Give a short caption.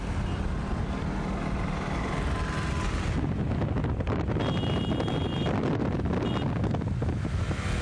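Motorcycle engines running at speed with heavy wind and road noise from a moving car.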